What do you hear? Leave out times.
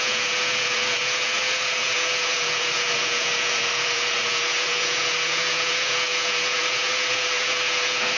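Corded electric angle grinder with a wire wheel scrubbing a steel truck frame, the motor running at a steady pitch.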